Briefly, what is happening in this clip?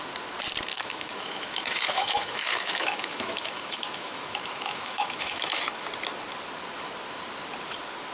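Thin tissue paper crinkling and rustling in irregular bursts as fingers press and smooth it onto a glue-coated glass jar.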